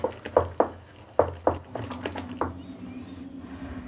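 A hand beating thick besan (gram flour) batter in a glass bowl: about eight irregular wet slaps and squelches, stopping a little under three seconds in. The rested batter is being whipped again to aerate it. A faint steady hum runs through the second half.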